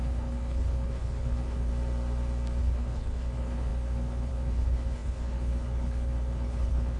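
Steady electrical hum and hiss, with a low throb that swells twice in quick succession about every two seconds.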